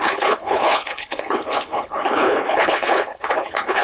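Wire cutters snipping through rope-like twist ties on a cardboard toy-package backing, with several sharp clicks over cardboard and plastic rustling; the sharpest click comes near the end.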